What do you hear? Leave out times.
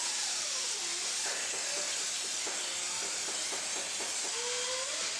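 Compressed-air blow gun running in a steady loud hiss as it blows loose foam dust off a fiberglass boat mold.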